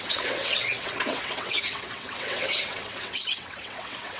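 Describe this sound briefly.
A thin stream of water trickling steadily into a tarpaulin catfish pond.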